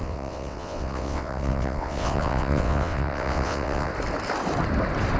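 Wind buffeting the microphone over the rush of creek water, with a hooked rainbow trout splashing at the surface as it is played in.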